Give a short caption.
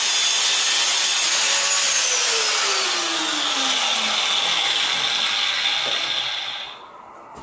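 Corded electric angle grinder switched on, spinning up at once to a steady whine as its disc cuts a notch in a metal ECU housing.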